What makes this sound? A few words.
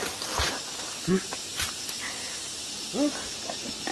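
knocks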